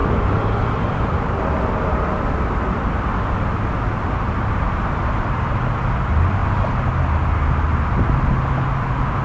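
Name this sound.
truck engine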